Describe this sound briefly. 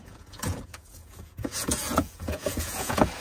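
Cardboard box being opened and its contents pulled out: rustling and scraping with sharp knocks.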